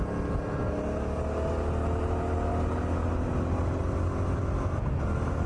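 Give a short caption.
Yamaha XSR700's 689 cc parallel-twin engine and exhaust under way, its note rising and falling in pitch several times with the throttle, picked up from a mic in the rider's back pocket.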